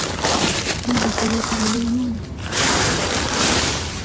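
Plastic produce bags and packaging crinkling and rustling loudly in irregular surges as hands rummage through and pull at bagged discarded vegetables.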